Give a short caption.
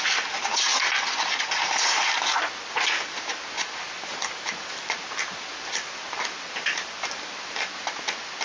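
Pages of a thick bound stack of printed paper being turned one after another, each page flicking over with a light tick.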